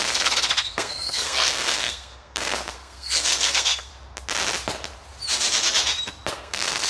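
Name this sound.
firework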